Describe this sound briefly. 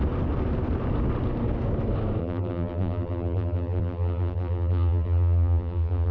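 Car engine running under way, with road noise. The engine note rises and falls several times as the speed changes.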